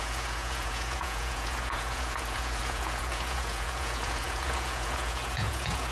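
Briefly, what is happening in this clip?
Chicken, water spinach and green peppers sizzling in a frying pan as they are stir-fried. A wooden spatula stirs them and taps and scrapes against the pan in irregular sharp knocks.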